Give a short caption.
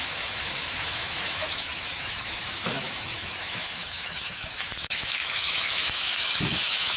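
Onion and garlic sizzling in hot oil in a nonstick frying pan, with a steady crackling hiss.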